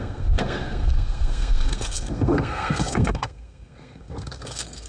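Car door handle pulled and the door opened with a click, rustling as someone climbs in, then the door shut with a solid knock about three seconds in. After that it is quieter and muffled, inside the car's cabin, with light rustling.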